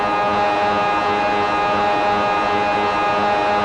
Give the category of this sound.
Sound effects > Other mechanisms, engines, machines